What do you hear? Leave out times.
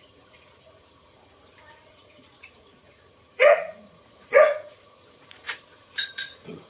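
Steady high-pitched chirring of night insects.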